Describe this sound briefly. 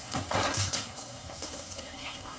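Live eels thrashing in a plastic bucket with a little water: wet splashes and slaps against the plastic in a few short bursts.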